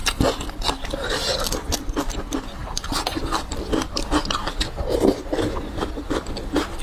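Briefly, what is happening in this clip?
Close-miked eating of braised marrow bones: wet sucking, smacking and chewing, with many short mouth clicks.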